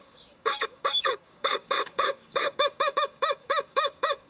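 Rubber chicken squeeze toy squawking over and over, about four short squawks a second, each rising and then falling in pitch.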